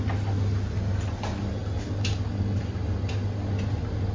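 Tumble dryer running on its easy-dry programme: a steady low hum with a few faint light ticks.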